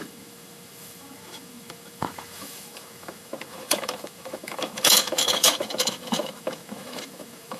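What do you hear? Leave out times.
Die-cast toy cars and a plastic toy car-wash playset being handled: irregular small clicks, taps, scrapes and rattles of metal and plastic.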